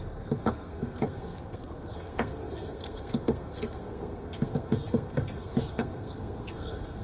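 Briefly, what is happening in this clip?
Hairy woodpecker pecking at seed on a wooden platform feeder: irregular sharp taps, some in quick runs of two or three, over a steady low background noise.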